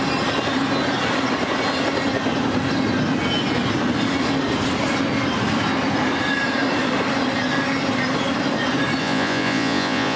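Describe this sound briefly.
Double-stack intermodal freight train's container well cars rolling past at close range: a steady, unbroken rolling noise of wheels on rail with a constant hum.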